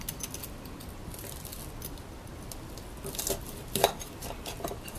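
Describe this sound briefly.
Metal serving spoons clinking and scraping against a ceramic plate as a piece of fried chicken is pried up and lifted.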